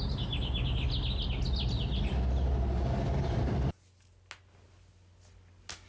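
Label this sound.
ambience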